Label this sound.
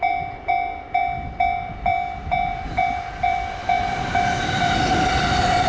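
crossing bell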